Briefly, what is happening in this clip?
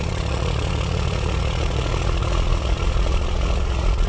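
Cummins inline-six diesel in a Ram pickup cold-starting in freezing weather after preheat.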